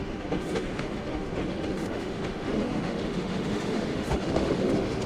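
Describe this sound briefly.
Steam railcar approaching along the track, its running noise and wheels on the rails growing steadily louder as it nears.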